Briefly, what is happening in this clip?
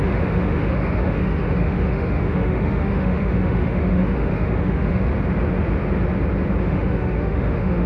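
Steady drone of a ferry's engines, with the rush of the wake churning along the hull.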